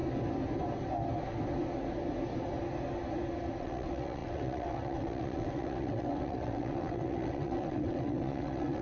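Steady low rumbling noise with a faint hum in it, unchanging throughout.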